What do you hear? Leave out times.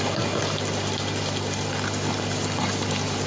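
Sheltie mother licking her newborn puppy clean: faint wet licking and smacking, with scattered small clicks over a steady low hum.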